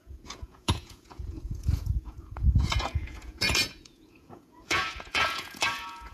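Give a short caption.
Pickaxe striking stony soil: a series of sharp metal-on-stone strikes, some ringing briefly, with scraping of dirt and gravel between them.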